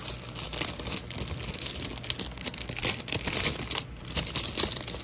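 Clear plastic packaging sleeve crinkling and crackling as the postcards inside it are handled, a dense run of irregular crackles.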